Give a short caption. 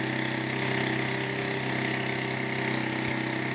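Small single-cylinder motorcycle engine running steadily at a constant speed, belt-driving an air compressor pump.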